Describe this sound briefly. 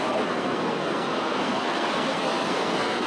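Sea surf on a sandy beach: a steady rush of waves washing in.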